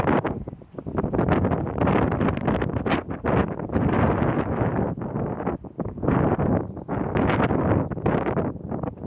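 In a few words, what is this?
wind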